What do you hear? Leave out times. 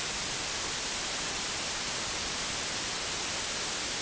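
Steady, even hiss and nothing else: the sound track's background noise in a gap where the program audio has dropped out.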